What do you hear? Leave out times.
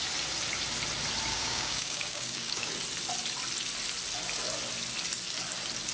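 Pork chops sizzling steadily in hot oil in a nonstick frying pan.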